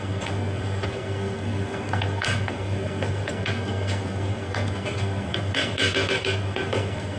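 Wooden spoon scraping and knocking against a plastic food processor bowl as cooked millet is pushed down around the blade stem. Scattered light knocks, coming thick and fast about five and a half seconds in, over a steady low hum.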